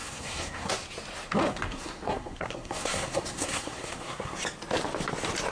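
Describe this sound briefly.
Canvas tip-out's edge being peeled out of its plastic channel by hand: irregular clicks and scraping as the edge pulls free, with rustling of the canvas.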